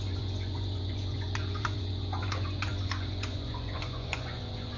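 Aquarium filters and pumps in a fish room: a steady low hum, with water trickling and many small irregular drips and splashes.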